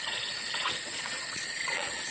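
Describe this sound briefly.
A chorus of insects shrilling in several steady, high, even tones.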